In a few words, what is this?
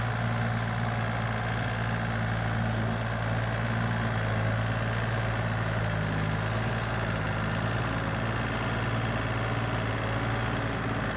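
tractor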